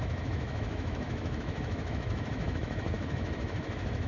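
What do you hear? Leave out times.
Tour helicopter in steady cruising flight, heard from inside the cabin: a constant heavy engine and rotor drone, deepest in the low range, with a faint steady high whine.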